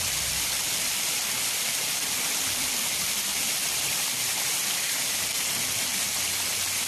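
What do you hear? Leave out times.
Water from a small waterfall falling in thin streams down a mossy rock face, a steady rain-like splashing rush.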